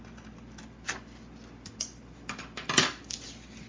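A cut-out paper sombrero being picked up and moved across a tabletop: soft paper handling with a few light clicks and knocks, the loudest about three seconds in.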